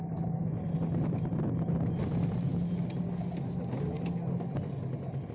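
A battery-powered e-rickshaw (toto) riding along, a steady low hum with a few light rattles.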